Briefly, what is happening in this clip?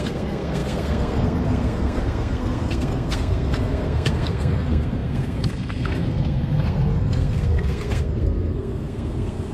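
Low rumble of wind on the microphone and surf breaking on the shore, with scattered crunches of footsteps on coral rubble and pebbles.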